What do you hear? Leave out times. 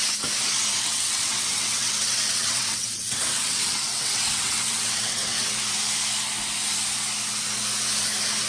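Truckmount carpet-cleaning wand in use on carpet: a steady rushing roar of vacuum suction through the wand, with the hiss of near-boiling water spraying from its jets and a steady low hum under it.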